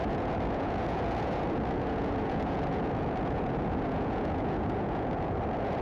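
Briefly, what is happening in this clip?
Motorcycle cruising at a steady highway speed: a loud, unvarying engine drone under heavy wind rush on the camera microphone.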